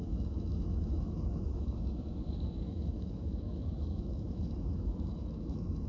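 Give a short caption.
Boeing 737 airliner on its takeoff roll, heard from inside the cabin: the jet engines at takeoff thrust, with a steady low rumble from the wheels running on the runway and a faint high whine above it.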